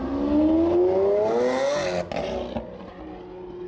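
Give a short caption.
Straight-piped, decatted V12 of a DMC Lamborghini Aventador LP900-4 accelerating hard.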